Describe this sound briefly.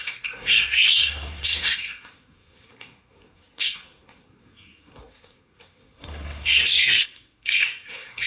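A flock of budgerigars chattering with quick, scratchy chirps and warbles, broken several times by short bursts of wing-flapping as birds fly between perches.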